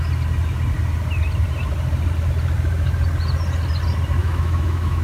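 Steady low rumble of outdoor ambience, with a few faint bird chirps over it.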